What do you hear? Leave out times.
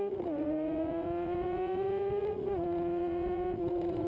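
Motorcycle engine heard close up while riding.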